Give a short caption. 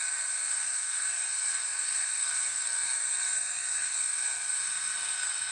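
Vacuum pump running steadily with an even, high buzz, pulling a vacuum on an air-conditioning refrigerant system through the manifold gauge hoses to clear it of air and moisture.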